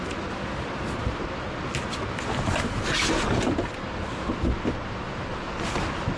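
The lid of a stiff, thick cardboard box is pulled up and slid off, with a scraping rustle and a few light knocks about halfway through. A steady hiss of heavy rain runs underneath.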